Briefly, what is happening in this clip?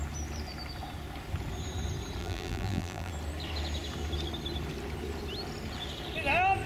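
Foxhounds giving tongue: a few short cries that rise in pitch.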